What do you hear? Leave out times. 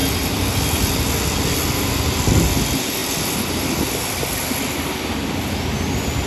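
Diesel engines of heavy construction machinery running steadily under work: hydraulic excavators with dump trucks, a continuous low drone.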